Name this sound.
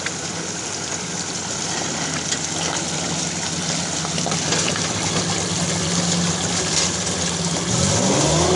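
pickup truck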